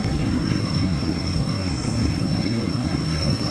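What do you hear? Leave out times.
KAI diesel-hauled passenger train rolling past a station platform.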